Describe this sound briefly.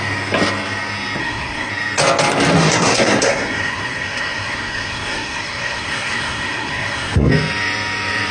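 Motor-driven log splitter running with a steady hum while logs are forced through its steel wedge.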